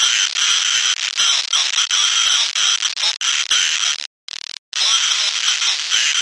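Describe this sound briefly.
A voice heavily disguised by a voice changer, speaking Dutch in short phrases: thin and distorted.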